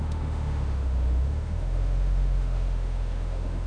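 Car engine running with a low, steady rumble, heard from inside the car. The hum shifts slightly about one and a half seconds in.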